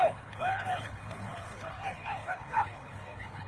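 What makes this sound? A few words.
crowd shouting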